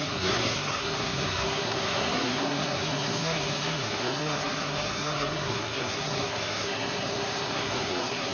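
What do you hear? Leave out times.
Car engine held at high revs with the rear tires spinning during a burnout donut, the engine note rising and falling steadily without a break.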